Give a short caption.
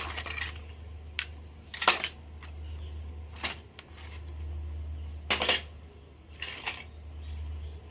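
Miniature stainless-steel and plastic toy kitchen utensils clinking and clattering as they are handled, lidded and set down: many separate sharp clinks and light knocks, over a steady low hum.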